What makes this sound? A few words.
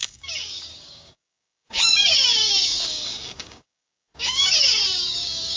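animal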